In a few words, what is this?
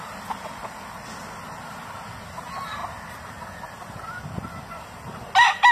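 rooster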